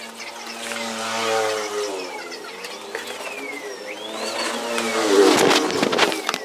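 Cardboard box and bubble-wrap packaging rustling and crackling as it is handled, loudest about five and a half seconds in. A passing engine rises and falls in the background.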